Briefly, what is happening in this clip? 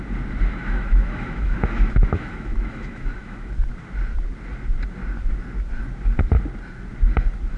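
Wind buffeting a helmet-mounted camera's microphone as a horse gallops cross-country, a steady low rumble broken by frequent irregular thuds from the horse's hooves on the turf.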